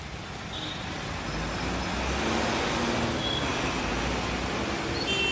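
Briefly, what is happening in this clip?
Road traffic in heavy rain: cars driving through standing water over a steady hiss of rain.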